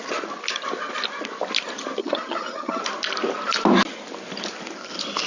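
Close-up eating sounds of people eating rice and curry by hand: scattered lip smacks and chewing clicks, with one loud, short thump about three and a half seconds in.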